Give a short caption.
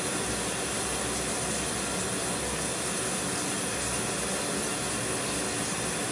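Shower running steadily: an even hiss of spraying water that does not change.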